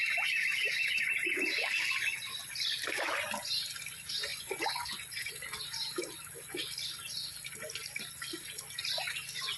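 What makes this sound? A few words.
fish splashing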